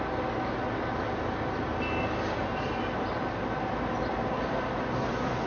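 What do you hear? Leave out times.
Steady din of city street traffic.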